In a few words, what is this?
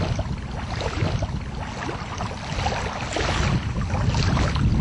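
footsteps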